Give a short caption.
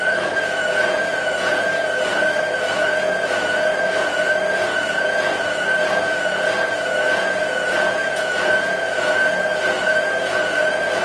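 Hotpoint 1000 de luxe WM23W Aquarius Ultima washing machine on its high-speed final spin: a steady, high-pitched motor and drum whine that wavers slightly and regularly.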